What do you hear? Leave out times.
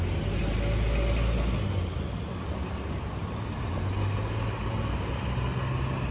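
City street traffic noise: cars and buses passing on a busy avenue, with a steady low rumble that swells at times.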